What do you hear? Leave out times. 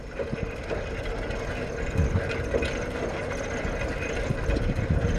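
Bicycle being ridden on a paved road: a steady rumble of tyres and wind on the microphone, with frequent small rattles and knocks from the bike.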